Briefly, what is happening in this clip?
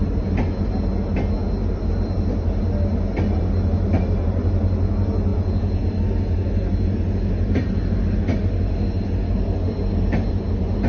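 ICF sleeper coaches of an Indian Railways express rolling slowly past the platform: a steady low rumble.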